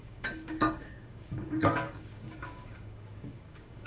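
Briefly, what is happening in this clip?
Scattered metallic clinks and knocks of steel parts and tools being handled and positioned on a hydraulic shop press.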